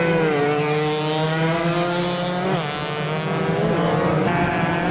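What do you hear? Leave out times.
Several two-stroke 120cc underbone race motorcycles racing at full throttle. Their overlapping engine notes rise and fall again and again as they rev through the gears and brake for the corners.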